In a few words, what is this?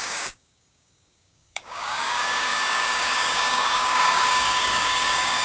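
vacuum cleaner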